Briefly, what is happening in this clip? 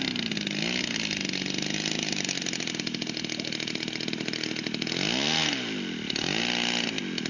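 Engine of a half-scale radio-controlled Fokker D.VI biplane running on the ground.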